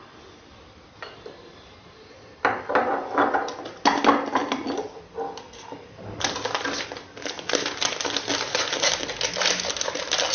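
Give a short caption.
Plastic bag of chilli flakes crinkling and rustling as it is handled, with clinks of a glass jar and its lid on a stone countertop.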